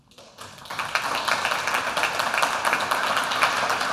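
Audience applauding: many hands clapping in a dense, steady patter that starts about half a second in.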